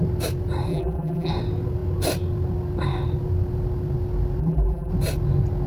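A person sniffling and taking short, sharp breaths through the nose between sneezes: three quick sniffs, the loudest about two seconds in, with fainter breaths between them. A steady faint hum runs underneath.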